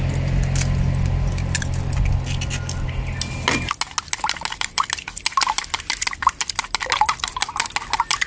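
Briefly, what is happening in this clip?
Scattered clicks, knocks and rustles of camp gear being handled.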